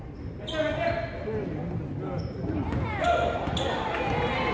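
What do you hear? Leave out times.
Basketball bouncing on a hardwood gym floor during play, with players' and spectators' shouts and chatter, all echoing in a large gym.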